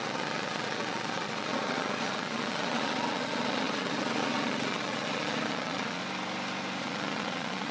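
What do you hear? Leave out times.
Briggs & Stratton four-stroke engine on a Hayter Hayterette rotary mower running steadily just after starting.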